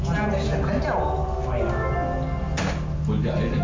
berlin, gropiusstadt, wildmeisterdamm - ideal pavillion
pub ambience early afternoon